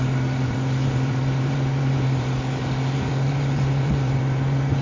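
Two-litre straight-six Triumph Vitesse engine running at steady cruising revs in an open roadster, with wind and road noise.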